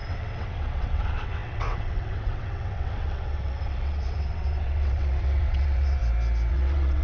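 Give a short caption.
An electric RC plane's brushless motor and propeller (a SunnySky X2212 1400kv with an 8x4 prop) whining faintly in flight overhead.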